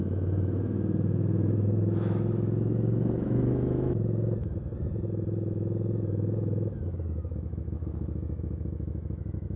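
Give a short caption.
Motorcycle engine heard from the rider's seat while riding slowly through city traffic.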